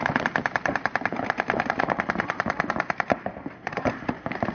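Paintball markers firing in rapid strings, many shots a second, with a short pause about three and a half seconds in before the firing picks up again.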